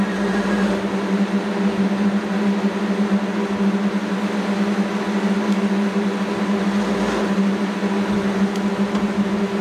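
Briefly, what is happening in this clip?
Heavy construction machinery, a tracked concrete belt placer with its conveyor, running at a constant speed: a steady low machine hum with a faint high whine at times.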